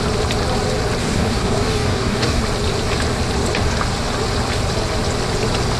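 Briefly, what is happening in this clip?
A skillet of ground-beef picadillo in tomato sauce bubbling at a boil on a gas stove, stirred with a wooden spoon, under a steady rushing hiss. A few light clicks of the spoon against the pan come through.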